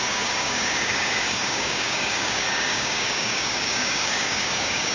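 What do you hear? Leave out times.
Steady rain falling on banana plants: an even, unbroken hiss.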